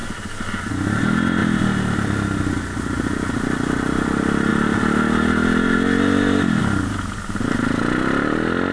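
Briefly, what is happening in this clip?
Motorcycle engine under way, revving up and easing off through the gears: the pitch climbs several times.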